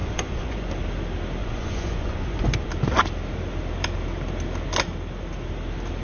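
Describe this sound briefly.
Cordless drill/driver run in several short bursts, each spinning up and dying away, over a steady low hum.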